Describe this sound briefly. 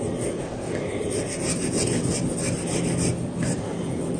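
Pencil sketching on paper: faint scratchy strokes in irregular spurts.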